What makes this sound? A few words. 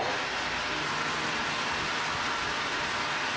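lathe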